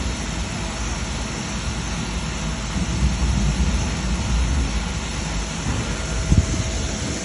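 Fire hose spraying a jet of water onto a burning house: a steady rushing hiss with a low rumble beneath it. A couple of sharp knocks come near the end.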